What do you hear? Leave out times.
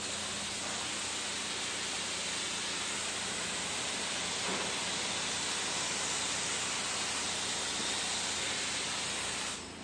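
High-pressure wand of a coin-operated self-service car wash spraying water onto a car body.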